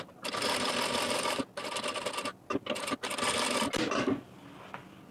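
Industrial lockstitch sewing machine stitching in several short runs, stopping and starting again between them. About three and a half seconds in there is a sharp click, after which the machine stops.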